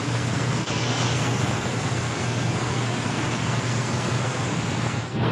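Steady rush of water flowing below a dam, with a low steady hum under it.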